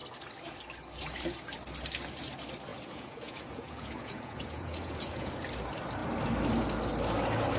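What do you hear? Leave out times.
Water trickling from a garden tap onto wet garlic mustard leaves in a plastic basket over a sink, with small splashes and crackles as hands rinse and turn the leaves.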